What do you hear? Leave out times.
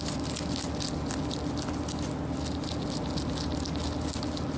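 A rabbit chewing and biting through fresh young corn leaves.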